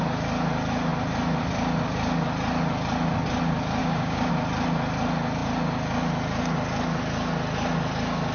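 Small gasoline engine of a sap transfer pump running steadily at constant speed, drawing maple sap out of a collection barrel through a hose.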